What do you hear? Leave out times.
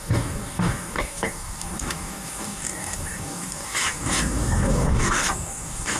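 Gas camp stove burning under a lidded pot of steaming buns: a steady hiss.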